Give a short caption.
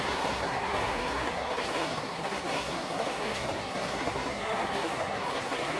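A long container freight train passing close by at speed: a steady rumble with the clickety-clack of wagon wheels over the rail joints.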